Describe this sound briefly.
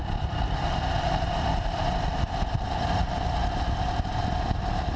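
Motorcycle riding at speed, heard from a camera mounted low on the bike.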